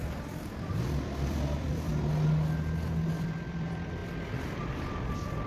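A motor vehicle's engine running, a low hum that grows louder about one and a half to two and a half seconds in and then eases off.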